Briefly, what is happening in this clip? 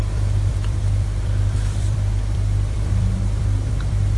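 A steady low mechanical hum.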